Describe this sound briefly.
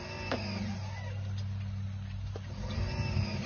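Steady low hum of a running motor.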